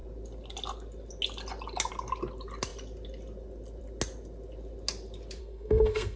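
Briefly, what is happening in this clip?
Orange juice poured from a plastic jug over ice into a glass mason jar, with small splashes and clicks and a faint rising tone as the jar fills.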